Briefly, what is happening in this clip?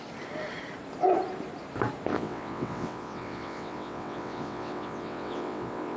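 A camera being handled and set down on a raised perch: light rubbing.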